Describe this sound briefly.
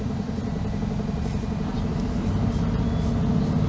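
Engine of a MAN NG 313 articulated low-floor bus running with a steady low, pulsing rumble, heard from aboard the bus.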